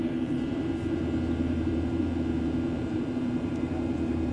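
Steady drone of a Boeing 737's wing-mounted turbofan engine in flight, heard from inside the cabin: a deep hum and a few steady whining tones over a constant rush of air.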